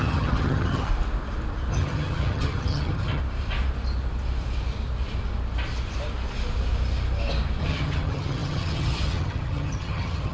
(binaural) some strange sounds coming form around the garbage containers. there was no one inside the place, and it didn't sound like rats. yet a lot of moving sounds were coming from the garbage bins. as if they were alive. i couldn't go inside to check as the room was locked. every once in a while people came to throw away their trash, slamming the door. quiet evening ambience of the housing estate.
22 April 2015, ~21:00